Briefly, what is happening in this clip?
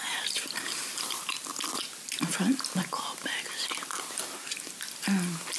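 Bubble gum being chewed close to the microphone.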